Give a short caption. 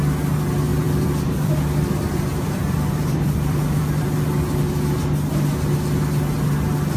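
Five-axis automatic door spraying machine and its spray booth running while the spray head coats a wooden door: a loud, steady low hum.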